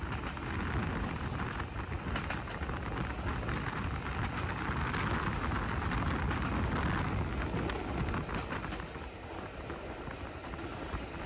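Steam-hauled passenger train running along the track, heard from an open carriage window: a steady rumble of the train in motion with wind rushing over the microphone.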